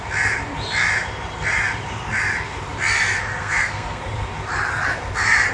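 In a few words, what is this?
bird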